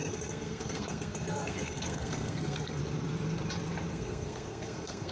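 An engine idling steadily, with scattered small clicks.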